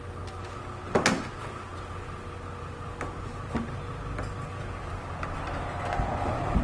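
Light handling knocks and clicks from a handheld multimeter and its test leads being set up on a car battery, with one louder knock about a second in, over a steady low hum.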